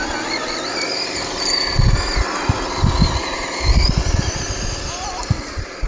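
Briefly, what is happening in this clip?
Outdoor ambience with faint wildlife chirping.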